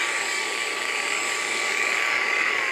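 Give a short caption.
Small handheld blower running steadily, blowing Japanese honeybees off the duckboard on top of a hive box.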